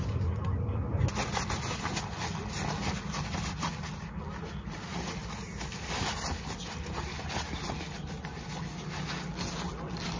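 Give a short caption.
Small handling noises of a steel pocket knife being worked on: faint irregular metal clicks and the rub of a shop towel wiping the knife, over a steady low hum.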